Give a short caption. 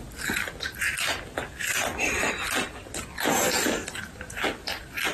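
A child chewing a mouthful of three red Takis rolled tortilla chips at once: a faint, irregular run of crunches.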